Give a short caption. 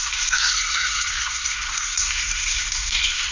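Water drops falling steadily into water: a dense, continuous patter of small plinks, many of them ringing briefly as short notes at a few different pitches.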